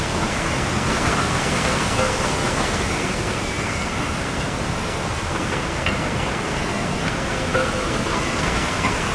woudsend: parking - the city, the country & me: wind blown birch trees
stormy day (force 7-8), birch trees swaying in the wind
the city, the country & me: june 13, 2013